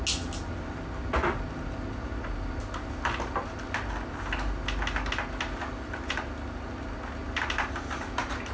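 Irregular plastic clicks and knocks as the parts of a replica pulse rifle are handled and fitted, with a louder knock about one and a half seconds in and a quick run of clicks near the end, over a low steady hum.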